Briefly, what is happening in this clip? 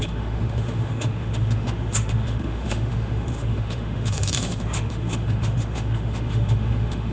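Close-miked eating sounds over a steady low hum: small mouth clicks and crackles.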